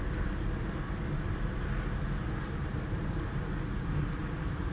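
Steady outdoor background noise: a low rumble with an even hiss over it, with no single clear event.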